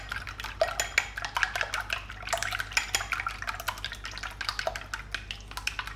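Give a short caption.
Wooden chopsticks whisking beaten eggs in a ceramic bowl.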